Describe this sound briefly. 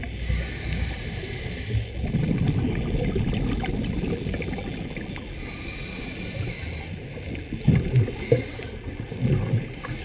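Scuba diver breathing through a regulator, heard underwater.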